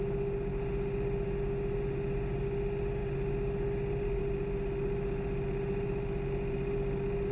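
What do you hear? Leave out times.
New Holland farm tractor's diesel engine running steadily while tilling, heard from the operator's seat, with a constant high hum over the engine drone.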